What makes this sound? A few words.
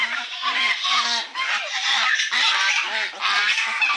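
goose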